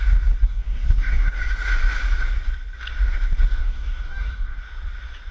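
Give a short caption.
Wind buffeting a body-mounted camera's microphone during a fast downhill run through deep snow, with repeated swishes as the snow is cut on each turn.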